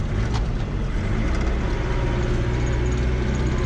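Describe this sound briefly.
Fiat 80-90 DT tractor's diesel engine running steadily under way, heard from inside the cab.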